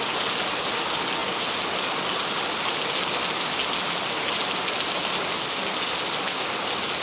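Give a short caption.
Steady rain falling, a faint, even hiss that holds unchanged throughout.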